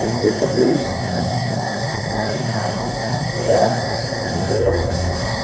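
Electric tattoo machine running with a steady low hum while its needle works into the skin. Faint voices come in briefly a couple of times.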